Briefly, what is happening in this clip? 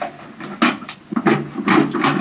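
Clicks and knocks of plastic parts inside a Kale concealed cistern being handled.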